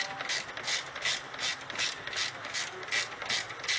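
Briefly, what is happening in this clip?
Ratcheting wrench clicking as a suspension bolt is run down and tightened. A few scattered clicks come first.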